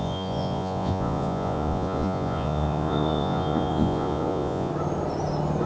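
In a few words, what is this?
bird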